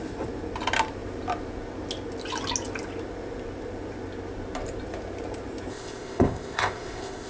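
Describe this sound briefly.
Milk poured from a plastic gallon jug into a glass measuring cup, with a few sharp knocks and clinks as the jug and cup are handled and set down on a stone countertop.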